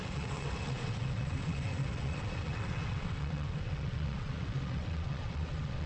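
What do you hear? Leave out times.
Jet engines of an Airbus A321-211 freighter (CFM56 turbofans) running as the aircraft rolls past, with a faint steady whine, slowly fading.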